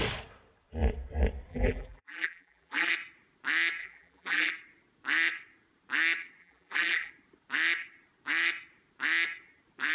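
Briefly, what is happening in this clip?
Waterfowl honking.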